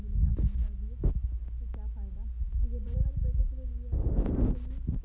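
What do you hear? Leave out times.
Close-up handling noise as a T-shirt is spread out by hand.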